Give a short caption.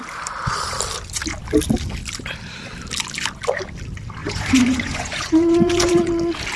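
Water lapping and splashing against a small outrigger boat, with a low rumble of wind and scattered light knocks.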